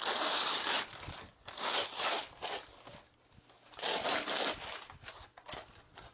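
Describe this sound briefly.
Brown kraft paper bags and packing paper being crumpled and pulled off potted plants, in several irregular bursts of rustling.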